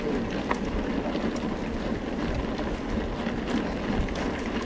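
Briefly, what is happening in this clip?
Mountain bike rolling along a dirt trail: a steady rumble of tyres and rattling bike parts, with a few sharp clicks.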